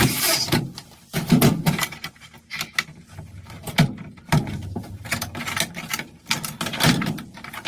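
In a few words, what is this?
hand tools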